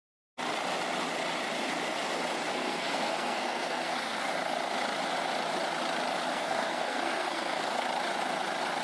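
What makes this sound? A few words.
helicopter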